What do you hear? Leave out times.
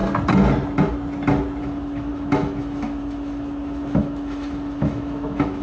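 Dishes and utensils knocking and clinking in a kitchen sink as they are washed by hand.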